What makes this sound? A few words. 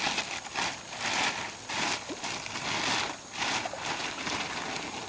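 plastic bag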